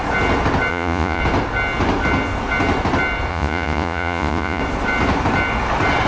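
Railroad crossing bell ringing its repeated kan-kan, about two strikes a second, while a train passes with a dense rumble and wheel clatter. The train noise fades near the end, leaving the bell.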